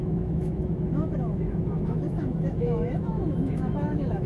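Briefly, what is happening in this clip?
Steady drone inside the cabin of an Airbus A320 taxiing after landing.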